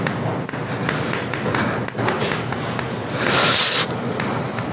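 Chalk tapping and scratching on a chalkboard as words are written, faint, with many small clicks. A short hiss about three and a half seconds in is the loudest sound.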